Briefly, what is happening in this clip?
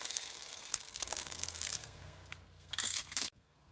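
Plastic toothpick tubs packed with wooden toothpicks crunching under a car tyre.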